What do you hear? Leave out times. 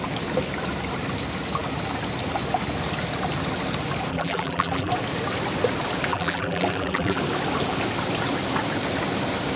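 Shallow stream running over stones, a steady rush of water.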